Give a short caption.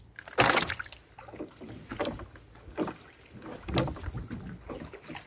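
Fishing net hauled up by hand into a small boat: wet netting rustling, water splashing and dripping off it, with scattered knocks.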